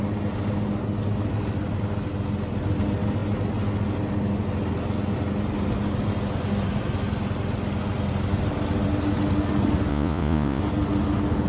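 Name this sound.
lawn tractor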